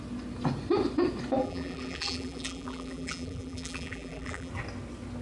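Close-miked chewing and mouth smacking while eating: three short wet smacks in quick succession a little over half a second in, a sharper click about a second later, then faint chewing clicks.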